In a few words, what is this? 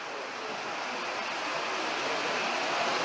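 model train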